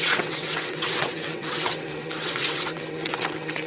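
Paper rustling and light handling clicks as spiral-notebook pages are turned, over a steady low hum.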